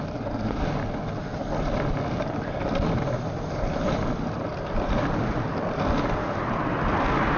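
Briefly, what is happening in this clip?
Longboard wheels rolling over pavement.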